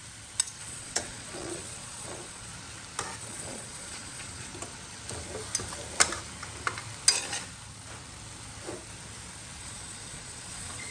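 Greens stir-frying in a steel wok: a steady sizzle, with a metal spatula scraping and knocking against the pan now and then, sharpest twice a little past the middle.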